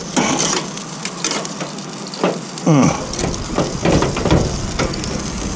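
Stainless steel tongs clicking and scraping against a grill grate as chicken leg quarters are turned over, over a steady sizzle of the cooking meat. About two and a half seconds in, a short falling tone is the loudest sound.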